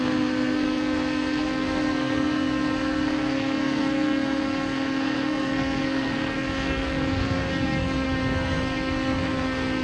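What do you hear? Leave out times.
TBS Caipirinha 2 flying wing's electric motor and pusher propeller running at a steady, unchanging pitch in cruise, with wind rushing over the onboard camera's microphone.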